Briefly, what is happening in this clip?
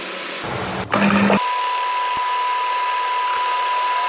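A power tool running in two long stretches with a sharp click between them. The first stretch is an even hiss.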